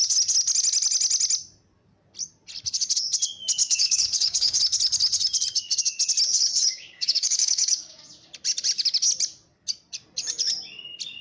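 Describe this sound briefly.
Male olive-backed sunbird (sogon) singing loudly and continuously: long, very rapid high trills and chatter, broken by short falling whistled notes.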